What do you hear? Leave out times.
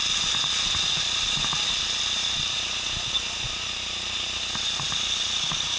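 Steady hiss with a faint high whine: the helmet camera's own recording noise, heard through its sealed underwater housing, which shuts out almost all outside sound. A few light knocks stand out.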